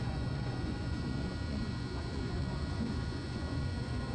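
Steady electrical hum and buzz over a low rumble: the room tone of a large indoor arena.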